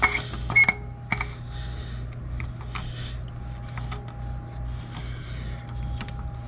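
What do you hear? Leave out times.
Oil filter housing cap being hand-threaded into the housing.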